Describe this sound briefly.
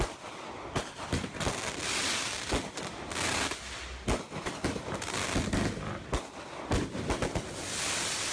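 Fireworks going off: many sharp bangs and pops close together amid continuous crackling.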